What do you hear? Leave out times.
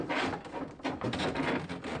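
Dishwasher lines, including the drain hose, being pulled through a hole into the sink cabinet: a series of irregular scrapes, rubs and knocks as they drag against the cabinet.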